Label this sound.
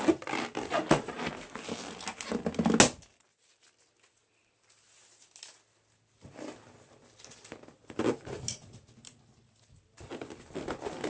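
balloon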